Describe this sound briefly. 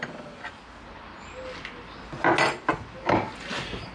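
Metal tools and footrest parts clinking and clattering on a workbench as a bolted footpeg assembly is taken apart at a vise.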